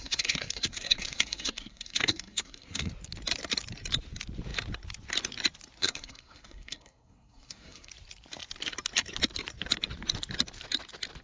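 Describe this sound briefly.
Metal collar tags jangling and the collar rubbing against a collar-mounted camera as a Weimaraner walks and noses around on gravel, with a dense run of small clicks and scuffs.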